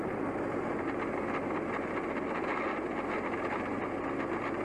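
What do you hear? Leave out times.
Turbocharged Pontiac Grand Prix GTP's 3.8-litre V6 dropping back to idle after a rev.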